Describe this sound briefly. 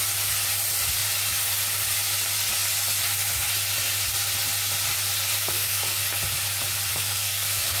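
Sliced cabbage, capsicum and carrot sizzling in hot oil in a non-stick pan while being stirred with a wooden spatula. The spatula knocks against the pan now and then.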